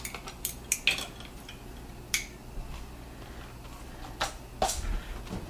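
Dishes and kitchen items being handled: about ten scattered sharp clinks and knocks, over a steady low hum.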